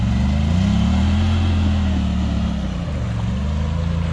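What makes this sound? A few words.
UTV engine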